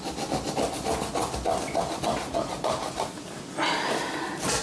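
Kitchen knife sawing back and forth through the tough rind and firm flesh of a large marrow, a rasping stroke about three times a second that stops a little after three seconds in. One sharper click near the end.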